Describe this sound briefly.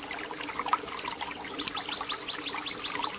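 Forest ambience.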